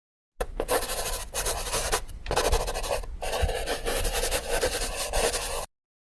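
Pencil scribbling on paper: a scratchy writing sound that starts about half a second in, breaks off briefly a few times and stops suddenly near the end.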